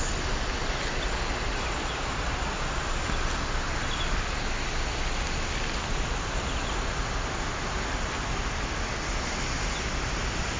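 Outdoor ambience: a steady hiss with a continuous high-pitched insect buzz over it.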